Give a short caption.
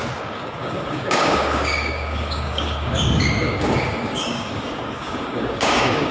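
Badminton rally.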